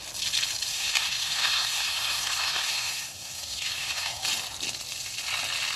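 Water spraying from a garden hose with its end pinched, pattering onto leafy sweet potato vines: a steady hiss that briefly eases a little past the middle.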